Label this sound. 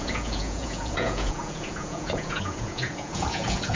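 water tap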